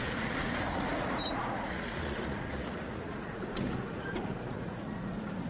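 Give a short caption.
A 1940s taxicab.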